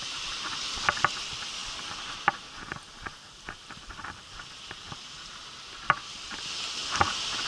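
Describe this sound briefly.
Small waves washing up the beach in two slow swells of hiss, with scattered crunching footsteps on shelly sand.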